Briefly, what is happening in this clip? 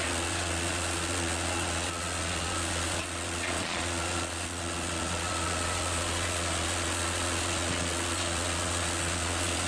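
Manitowoc 14000 crawler crane's diesel engine running steadily close by, with a constant low drone and a steady hum, broken by a few sharp knocks.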